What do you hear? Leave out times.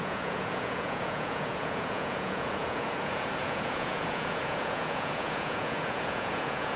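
Heavy downpour: a steady, even rush of rain that grows slightly louder over time.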